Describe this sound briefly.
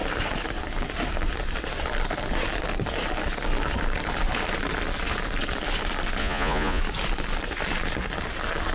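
Footsteps of a walker and a husky rustling and crackling through a thick layer of fallen autumn leaves, in a steady fine crinkle with scattered small clicks.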